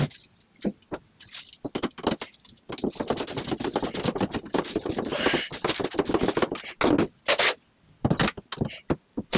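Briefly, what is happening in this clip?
Scrapes, knocks and thuds as a medicine cabinet is lifted, shifted and held against a bathroom wall.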